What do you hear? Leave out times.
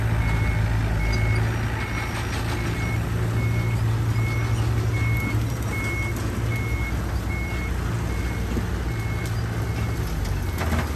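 Heavy construction machinery at work.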